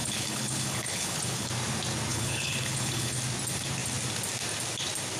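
Freshly sliced raw banana rounds frying in hot oil in a wok: a steady sizzle with scattered small pops and crackles, one sharper pop about five seconds in. A low steady hum runs underneath.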